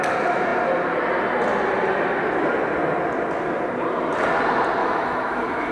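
Badminton rackets striking a shuttlecock: a few sharp clicks, the loudest near the end, over a steady din of distant voices in the hall.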